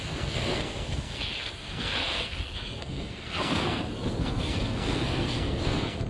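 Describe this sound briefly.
Wind rushing over the microphone of a selfie-stick camera on a moving snowboarder, mixed with the snowboard's edges scraping and hissing over the snow in surges as it turns.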